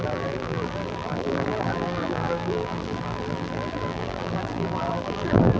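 Voices of people talking in a queue, with no clear words, over a faint steady tone. Near the end a brief low rumble on the microphone is the loudest sound.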